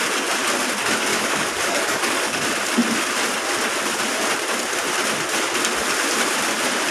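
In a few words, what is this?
rain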